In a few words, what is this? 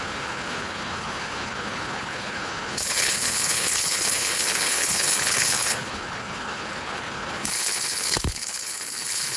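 welder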